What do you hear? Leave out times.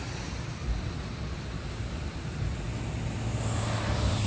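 Road traffic on a wet road.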